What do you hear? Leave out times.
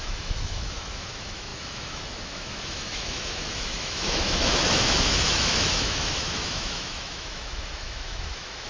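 Ocean surf breaking on a sandy beach.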